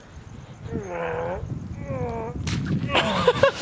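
A man making two drawn-out retching groans, then a single sharp smack, and then voices begin.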